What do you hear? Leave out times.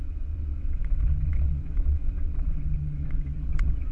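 Off-road vehicle's engine running at low speed during rock crawling, heard up close from on board as a deep, steady sound.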